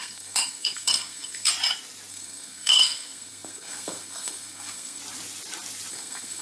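A metal spoon clinks several times against a glass bowl and the wok rim as curd is scraped out, with one louder clank about three seconds in. After that the curd and onion masala sizzle gently in the hot non-stick wok as a spatula stirs them.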